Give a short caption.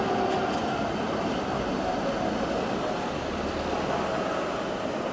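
Older high-floor Gothenburg trams running past on street track: a steady rumble of wheels on rail, with a faint motor whine easing down in pitch.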